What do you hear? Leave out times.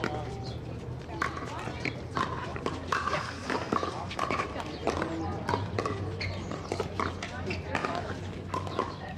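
Pickleball paddles hitting plastic balls on several courts at once: irregular, frequent hollow pops, over background chatter of players and onlookers.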